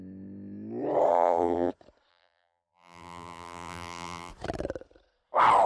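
A big cat's calls, spliced from separate clips: a sustained low growl swells louder and stops abruptly about two seconds in. After a second of silence comes a hissing, rasping call with a quick rattling stutter, and near the end a loud yowl that starts high and slides down in pitch.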